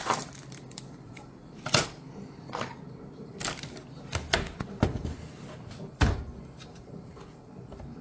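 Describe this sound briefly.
Plastic screen bezel of an HP ProBook 640 G2 laptop being pried off by hand: a string of irregular sharp clicks and snaps as its clips let go.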